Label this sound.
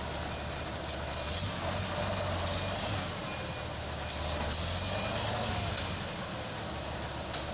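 truck engine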